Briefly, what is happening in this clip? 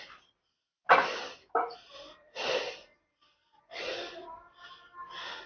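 A man breathing hard after a set taken to failure.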